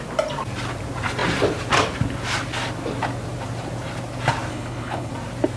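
Soft rustling and scattered light clicks of thin baked lavash sheets being lifted and folded by hand, with a sharper click about one and a half seconds in. A low steady hum sits underneath from about half a second in.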